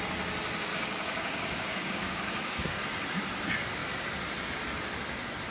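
Steady rushing noise of rain and wind, with a faint engine-like hum underneath and a few small knocks.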